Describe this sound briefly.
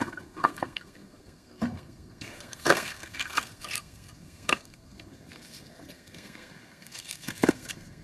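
Fired bricks and split firewood logs being set down to build an open fire pit.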